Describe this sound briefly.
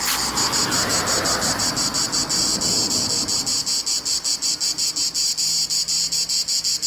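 Crickets chirping in a steady, fast pulsing trill.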